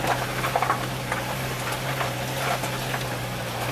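Car engine running under load with a steady low drone, heard from inside the cabin, as the car climbs a rough stone road; tyres crunch over the rocks with scattered knocks.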